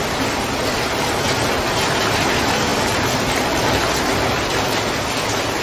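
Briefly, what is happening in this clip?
Torrential downpour: heavy rain falling in an even, steady hiss.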